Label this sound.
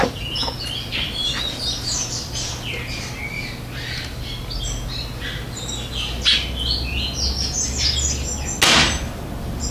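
air rifle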